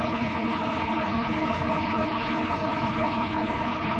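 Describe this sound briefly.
Ambient drone of many held tones sounding together, steady and unbroken.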